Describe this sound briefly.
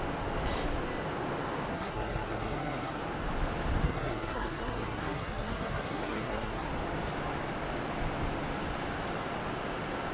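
Boeing 787 airliner jet engines at takeoff thrust.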